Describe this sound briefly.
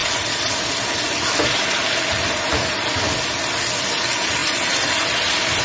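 Bell pepper strips and chicken frying in a nonstick skillet: a steady sizzle, with a few short taps from the silicone spatula as the food is stirred.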